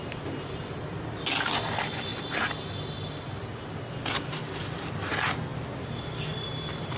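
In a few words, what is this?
soil scraping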